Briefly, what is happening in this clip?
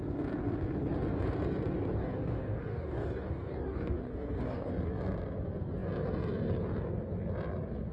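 Fighter jet's engine noise as it flies past overhead, a steady rushing sound that eases slightly.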